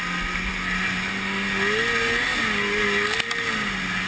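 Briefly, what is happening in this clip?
Two-stroke snowmobile engine under way, its pitch rising and falling again and again as the throttle is opened and eased, over steady wind rush.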